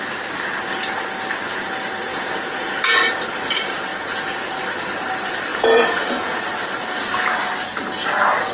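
A cooking pot of chicken stock heating on the stove with a low steady hiss. Two sharp metal clinks of a spoon against the pot come about three and five and a half seconds in.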